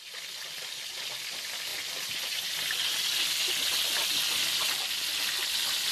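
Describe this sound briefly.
Sausages sizzling in a frying pan on a small gas burner: a loud, steady hiss with small crackles running through it. A short knock comes just before the sizzling starts.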